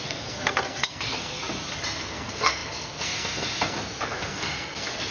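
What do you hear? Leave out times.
Factory machinery running with a steady hiss and frequent irregular metallic clanks and knocks: metal water bottles being handled and pressed in bottle-forming machines.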